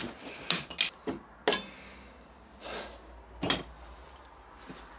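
Sharp metal clanks and knocks as a jaw puller and a rusty outboard part that has just been pulled free are handled: a quick cluster of knocks in the first two seconds and another just before four seconds in.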